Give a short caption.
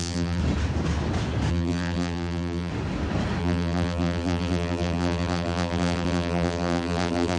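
Freight cars of a long train rolling past at close range, steel wheels clicking over the rail joints in a continuous clickety-clack with a steady rumble.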